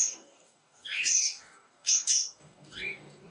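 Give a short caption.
Cockatiels calling: a string of short, high chirps and squawks, a dozen or so spaced irregularly, several of them sliding down in pitch.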